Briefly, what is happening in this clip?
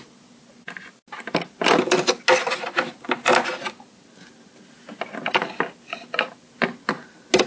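Irregular clicks, taps and knocks of hard plastic Littlest Pet Shop figurines being handled and bumped against a plastic playset, in scattered clusters with brief pauses between them.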